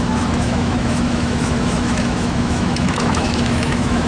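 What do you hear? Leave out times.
Steady street background noise with a constant low hum.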